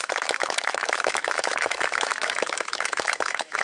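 Spectators applauding: dense, irregular clapping.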